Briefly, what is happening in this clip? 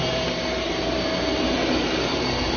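Shark Navigator upright vacuum running steadily with a constant motor whine as it is pushed over carpet.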